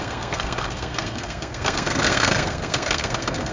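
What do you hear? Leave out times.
City street ambience: steady traffic noise.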